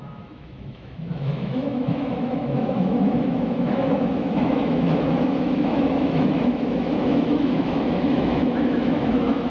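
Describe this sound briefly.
Meitetsu 3100 and 3700 series electric train pulling into an underground station platform.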